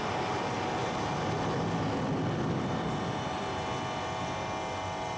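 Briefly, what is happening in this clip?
Full-scale working model of a Lancaster main undercarriage retracting under power.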